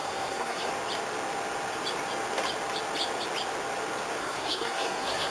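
Small songbirds at a backyard feeder giving short, high chirps in loose clusters, over a steady hiss.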